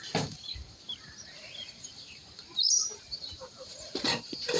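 A single short bird chirp about three seconds in, over a faint steady hiss, with a few soft knocks around it.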